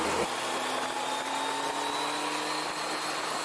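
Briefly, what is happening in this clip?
Wind rushing over the microphone with a motorcycle engine running at road speed.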